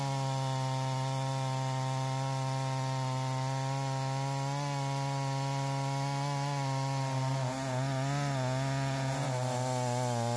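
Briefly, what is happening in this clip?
Husqvarna 445 two-stroke chainsaw with a ripping chain, running in a chainsaw mill.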